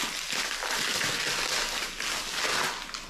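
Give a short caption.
White plastic mailing bag crinkling and rustling in the hands as a small cardboard box is worked out of it: a steady run of irregular crackles.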